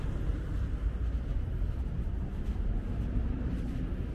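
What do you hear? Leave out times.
Motor traffic on a city road, vehicles passing with a steady engine and tyre noise.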